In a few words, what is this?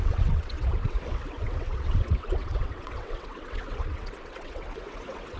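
wind and water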